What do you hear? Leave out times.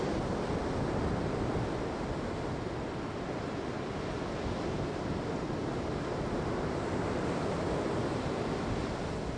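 Ocean surf breaking and washing in a steady rush, with wind buffeting the microphone.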